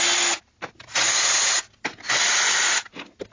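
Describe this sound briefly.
Cordless drill-driver spinning out the differential-cover bolts of a Ford 8.8-inch axle one after another.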